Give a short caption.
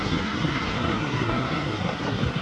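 Fishing boat engine running, with wind on the microphone.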